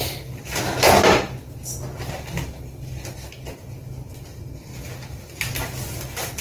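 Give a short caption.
Thin sheets being sorted and folded by hand: soft rustling with a few sharper crinkles.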